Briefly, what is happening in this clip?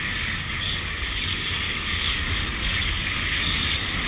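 Steady rush of wind over the microphone of a paraglider pilot in flight, with a low buffeting rumble under a hiss.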